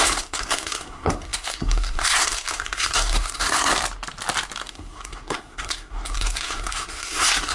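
Foil wrappers of 2021 Topps Series 1 jumbo baseball card packs crinkling in irregular bursts as they are handled and shuffled.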